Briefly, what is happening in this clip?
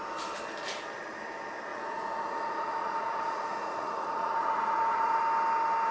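Workshop machine running with a steady high whine over a rough mechanical noise.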